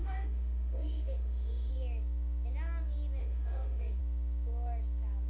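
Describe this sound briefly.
Loud, steady electrical mains hum.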